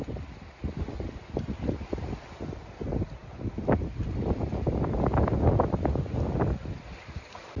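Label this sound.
wind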